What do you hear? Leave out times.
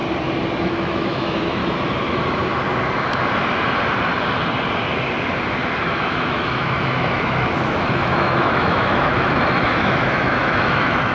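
Airbus A350's Rolls-Royce Trent XWB jet engines running as the airliner touches down and rolls out along the runway.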